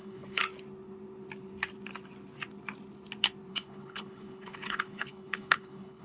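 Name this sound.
cat toy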